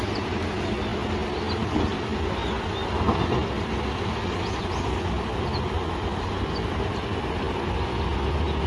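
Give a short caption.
Wind rumbling on the microphone over a steady background of distant motor noise.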